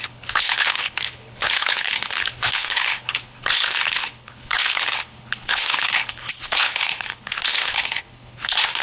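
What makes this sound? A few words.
aerosol can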